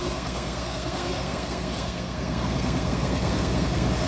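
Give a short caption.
Homemade bandsaw mill running steadily, its blade cutting teak planks.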